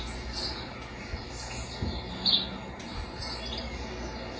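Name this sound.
television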